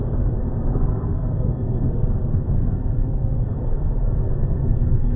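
Steady, deep rumble of a Soyuz-2.1a rocket's kerosene-oxygen first-stage engines in flight, heard from the ground as the rocket climbs away.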